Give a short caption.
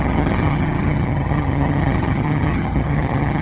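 Yamaha YZ450F's single-cylinder four-stroke engine running under way as the bike is ridden, its revs rising and falling several times with the throttle and gear changes.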